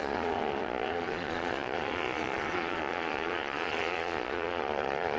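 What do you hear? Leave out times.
Classic racing motorcycles running hard around a road course, several engines at once, their pitch rising and falling as the bikes accelerate and pass.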